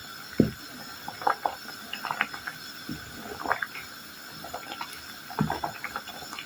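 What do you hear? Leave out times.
Pot of fruit infusion at a rolling boil.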